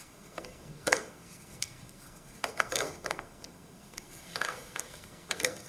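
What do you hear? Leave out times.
Large hollow plastic Mega Bloks First Builders blocks being pressed together and set down on a table: irregular sharp clacks and knocks of hard plastic.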